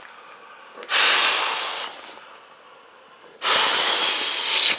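Breath blown hard into the valve of a Sea to Summit Aeros Ultralight inflatable pillow: the tail of one blow, then two more long rushing blows of about a second and a half each, with short pauses between.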